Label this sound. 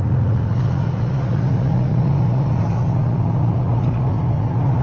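car engine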